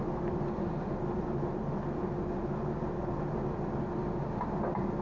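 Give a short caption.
Steady machinery hum.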